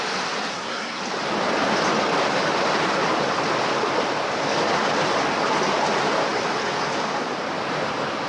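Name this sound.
flowing water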